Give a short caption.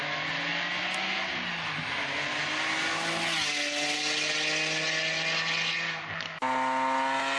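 Ferrari 550 Maranello's V12 through a Larini exhaust, accelerating hard through the gears.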